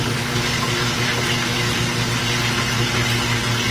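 Steady low mechanical hum over a faint hiss, from a motor running continuously.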